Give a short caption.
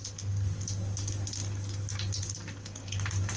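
Mustard seeds crackling and popping in hot oil in a kadai.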